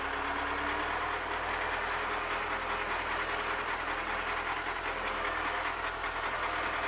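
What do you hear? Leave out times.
Tractor engine running steadily, heard from inside the cab while the tractor drives across a field.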